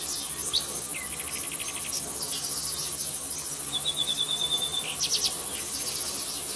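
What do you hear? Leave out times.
Steady high-pitched insect chorus.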